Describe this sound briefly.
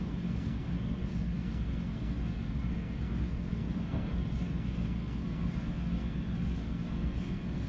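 NS DDZ double-deck electric train under way: a steady low rumble of wheels on rail with a constant drive hum, heard from the driver's cab.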